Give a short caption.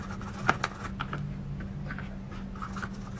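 Intermittent scratching and small clicks as small speedometer parts are scrubbed and handled in a shallow metal pan of cleaning liquid.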